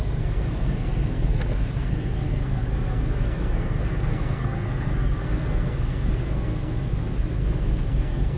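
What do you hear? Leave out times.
Steady low rumble of a car's engine running at idle, heard from inside the cabin.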